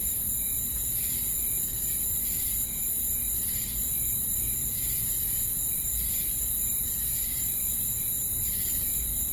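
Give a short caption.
Crickets chirping in a night-time insect chorus: regular pulsing chirps over a steady high-pitched shrill that never stops.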